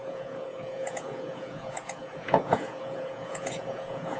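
Computer mouse button clicking about four times, each click a quick double tick, over a faint steady hum.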